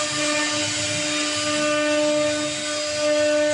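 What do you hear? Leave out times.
CNC router spindle running at a steady pitch, its bit cutting into teak as it carves a relief panel; the whine holds steady while the cutting noise swells and dips as the bit moves through the wood.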